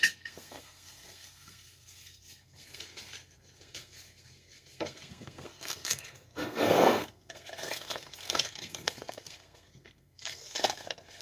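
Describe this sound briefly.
Handling noises: scattered clicks, knocks, scrapes and crinkling as small objects are picked up and moved about on a table, with a few louder knocks.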